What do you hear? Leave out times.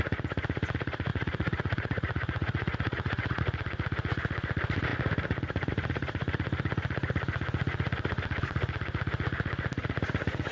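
A man doing a rapid tongue trill into a microphone.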